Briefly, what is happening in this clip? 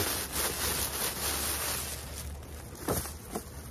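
Rustling and crinkling of a shopping bag and a corduroy shirt as the shirt is pulled out and unfolded.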